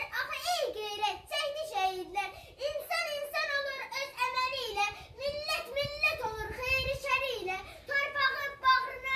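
A young girl reciting a poem aloud in a high voice, with no real pauses and a pitch that rises and falls.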